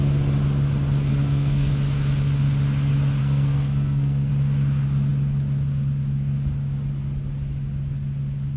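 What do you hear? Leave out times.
Engine drone of a fast workboat running at speed, with the rush of its hull and wake through the water and a faint high whine that slides slightly downward.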